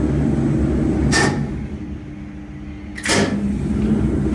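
1951 wharf crane's electric slewing drive running with a steady low hum while the crane turns. Two sharp clunks come from the machinery, a lighter one about one and a half seconds in and a loud one a little past the middle. The hum drops away briefly before the loud clunk and comes back with it.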